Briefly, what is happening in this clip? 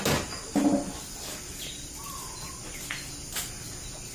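A few sharp clicks and knocks.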